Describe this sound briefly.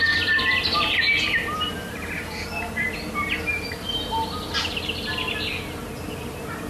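Tui morning chorus: tui singing a mix of chirps, whistles and fast trills.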